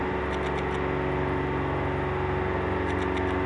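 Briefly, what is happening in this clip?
An engine running steadily at constant speed.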